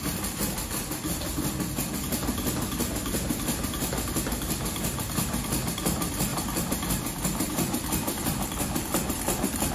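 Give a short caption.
Small quadruped robot dog walking on a smooth hard floor: a quick, steady patter of its feet tapping.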